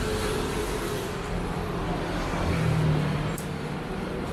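City street traffic: a steady rumble of passing cars and motor vehicles, with one engine growing louder and peaking about three seconds in.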